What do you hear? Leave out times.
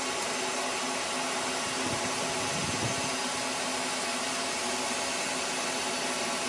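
Metal lathe running with a steady motor whine of several tones.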